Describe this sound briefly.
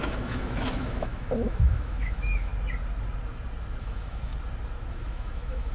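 Insects trilling steadily at a high pitch in a garden at dusk.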